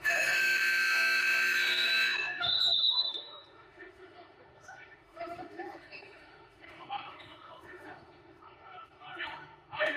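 Gym scoreboard horn sounding for about two seconds, followed at once by a short referee's whistle blast, with the hall echoing. Then faint crowd chatter.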